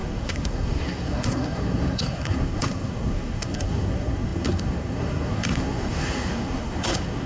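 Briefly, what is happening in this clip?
A string of irregular, sharp light clicks and taps over a low room hum.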